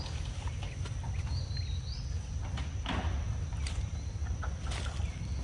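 Outdoor ambience: a steady low rumble and a thin, steady high whine, with a few short, high bird chirps and scattered sharp clicks and rustles, the loudest a little past two and a half seconds in.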